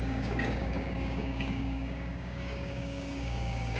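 Diesel engine of a long-arm hydraulic excavator running steadily, easing off slightly about halfway through and picking up again near the end.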